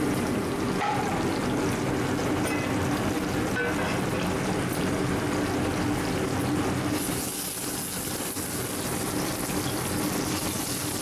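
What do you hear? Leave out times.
Paprika-marinated chicken pieces and scallops shallow-frying in hot oil in steel pans on a gas range.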